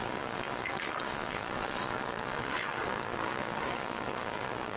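Handling of a steam iron on a padded ironing board: two light knocks less than half a second in, a few small clicks about a second later, then a brief rustle of fabric near the middle, with quiet room tone after.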